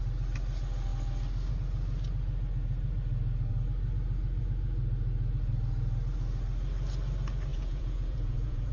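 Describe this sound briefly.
An engine idling: a steady low rumble that swells and eases slowly.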